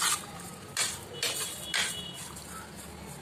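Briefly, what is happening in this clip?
A white plastic spoon stirring a dry grated mixture in a bowl, knocking and scraping against the bowl in irregular sharp clicks.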